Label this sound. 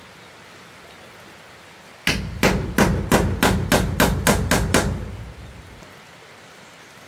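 hammer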